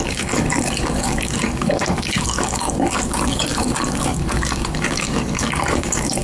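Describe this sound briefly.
Close-miked eating sounds.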